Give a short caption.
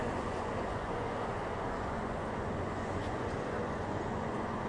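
Steady noise of busy city-avenue traffic: engines and tyres blending into an even rumble, with no single vehicle standing out.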